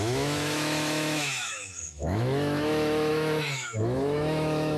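Makita MEM201ST brush cutter's 20 cc two-stroke engine, just started, revved up three times on the throttle, each rev held for about a second and a half before the pitch drops back.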